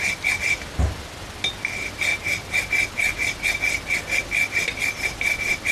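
Swiss-pattern hand file rasping in quick short strokes, about four a second, filing a flat on a rounded metal boss of a telescope's secondary mirror holder. Each stroke carries a faint high ring. The strokes pause briefly about half a second in, where there is a single low thump.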